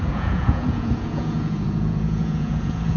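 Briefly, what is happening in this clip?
Hyundai 140 crawler excavator's diesel engine running under hydraulic load while the bucket dumps dirt onto a spoil pile.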